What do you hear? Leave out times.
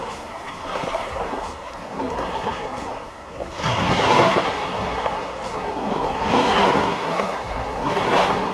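Sea water washing and lapping close by, with wind buffeting the microphone.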